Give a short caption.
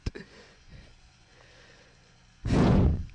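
Handheld wired microphone held at the mouth while being jostled: a few handling thumps and breath blasts straight into the mic.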